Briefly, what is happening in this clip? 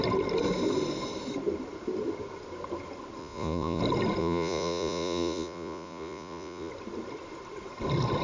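A scuba diver breathing through a demand regulator underwater, about seven slow breaths.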